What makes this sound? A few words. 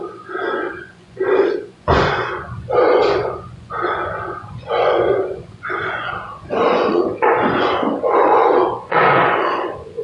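breathing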